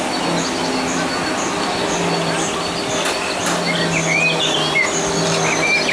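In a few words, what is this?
birds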